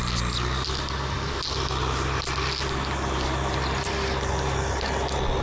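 Kubota M6040SU tractor's diesel engine running steadily as it drags a blade through paddy mud, with a few short high chirps above it.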